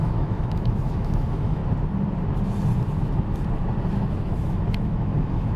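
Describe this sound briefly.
Steady low rumble of a car's engine and tyres on a snowy road, heard from inside the cabin, with a couple of faint clicks.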